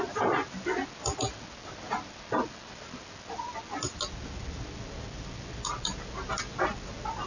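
Computer mouse clicking, several times as quick double clicks, among other short irregular knocks and sounds.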